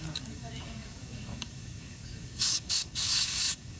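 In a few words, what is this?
air syringe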